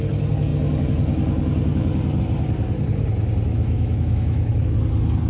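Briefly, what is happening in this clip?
Dodge Challenger SRT's V8 engine idling steadily with a low, loud exhaust note.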